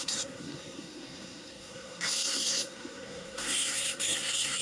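Electric nail drill (e-file) running with a steady hum, its bit grinding over the surface of a glitter-coated nail in two harsh scraping passes, a short one about two seconds in and a longer one from about three and a half seconds on, filing down lumps to get the nail smooth.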